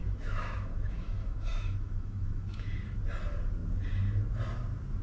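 A woman's hard breathing from the effort of a dumbbell workout: short, sharp breaths about one to two a second. A low steady rumble runs underneath.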